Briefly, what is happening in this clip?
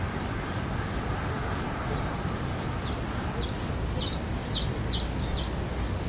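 Countryside ambience of insects and birds.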